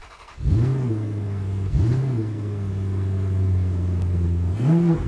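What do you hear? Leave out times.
Car engine idling with five short throttle blips, each rev rising and falling in pitch.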